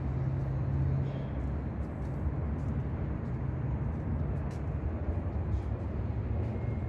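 Road traffic: a steady low rumble, with a low hum that fades about one and a half seconds in.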